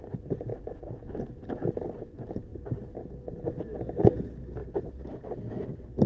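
Footsteps and clothing rubbing against a body-worn camera's microphone while walking on a paved road: an uneven run of soft knocks and thumps. Two louder knocks come, one past the middle and one near the end.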